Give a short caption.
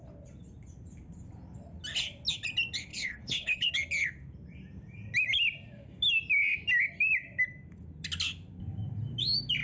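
Black-breasted Oriental magpie-robin (kacer) singing loudly in about half a dozen bursts of rapid, varied phrases.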